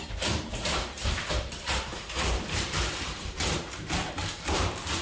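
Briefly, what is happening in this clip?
Long-handled floor scraper with a toothed blade being shoved repeatedly across the subfloor, scraping up water-loosened vinyl composition tiles (VCT), with the brittle tile breaking and pieces clattering.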